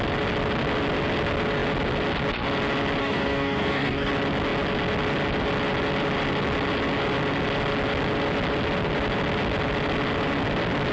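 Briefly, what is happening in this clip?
Brushless electric motor and pusher propeller of a Bixler 2 model plane in flight, running loudly at steady throttle as a steady whine over a rushing noise.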